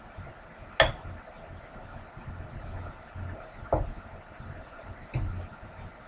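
Metal fork clinking against a ceramic bowl while scooping food, three times; the first clink, about a second in, is the loudest and rings briefly.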